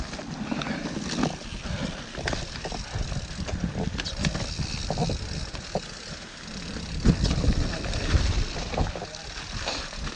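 Mountain bike riding down a rough dirt trail: tyres rumbling over the ground with frequent short knocks and rattles from the bike, louder for a moment past the middle.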